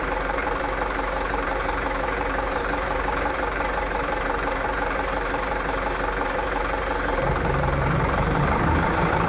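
Mitsubishi Fuso Canter truck's diesel engine idling steadily. About three-quarters of the way through, its note deepens and grows a little louder as it takes on load, with the power take-off driving the hydraulic pump that starts raising the dump body for a tipping test.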